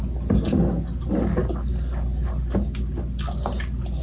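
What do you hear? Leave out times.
Wet chewing, lip smacks and small mouth clicks from eating spaghetti and meatballs.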